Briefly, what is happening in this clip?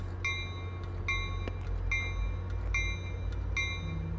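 Locomotive bell of an ACE commuter train ringing as the train gets ready to depart.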